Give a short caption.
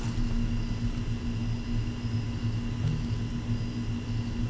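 Low steady hum under faint rustling of disposable plastic gloves handling a plastic coin capsule.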